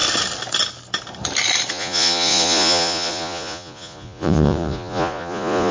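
Dry ring cereal rattling as it is poured from the box into a bowl, a dense patter of pieces for about three seconds. A single sharp knock follows about four and a half seconds in.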